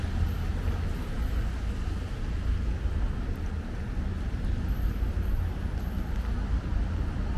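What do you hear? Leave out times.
City street traffic on rain-wet roads: a steady low rumble of cars.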